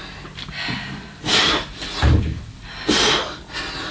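A man breathing hard after heavy lifting, sharp gasps about every second and a half, with a dull thump a little after two seconds in.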